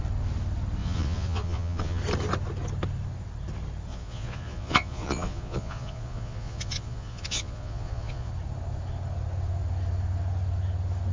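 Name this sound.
hand tools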